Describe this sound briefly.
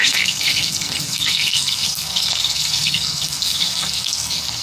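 Vigan longganisa pork sausages sizzling in a stainless steel frying pan, a steady hiss with scattered crackles and pops of spitting fat.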